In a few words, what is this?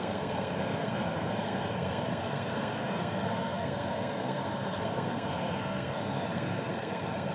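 machine noise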